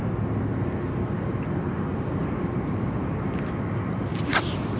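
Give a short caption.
Steady low outdoor rumble with a faint hum, like distant traffic and wind.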